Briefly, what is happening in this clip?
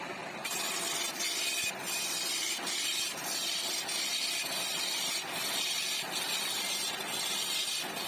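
Wood lathe starting up and spinning a wooden blank, with a hand turning chisel cutting into the wood. The loud, rough cutting noise comes in three long stretches.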